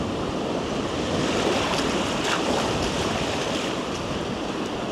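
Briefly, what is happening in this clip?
Ocean surf breaking on a sandy beach.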